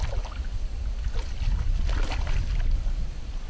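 Water splashing beside a kayak as a hooked bass thrashes at the surface while being landed, in two bouts: one at the start and another about two seconds in. A steady low wind rumble on the microphone runs underneath.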